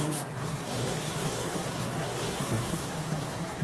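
Low steady background hiss of room tone, with no distinct sound standing out.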